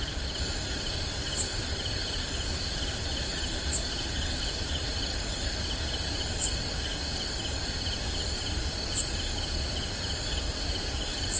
hampi night sounds - night sounds
a bit off the path coming back from a cafe over looking the river at night - feb. 2008
karnatika, india, 19 February 2007